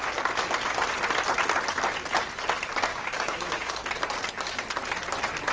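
An audience applauding: many hands clapping steadily together.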